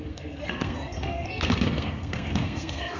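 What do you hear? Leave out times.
Futsal ball being kicked and bouncing on a hardwood gym floor.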